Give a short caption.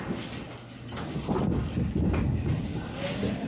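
Tokyo Metro 07 series electric train pulling away from a station.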